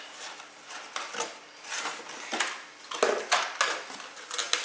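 Hot Wheels cars in plastic blister cards being rustled and scraped as they are pulled from a cardboard case, with a few sharper clacks about three seconds in as a card is set down on a wooden table.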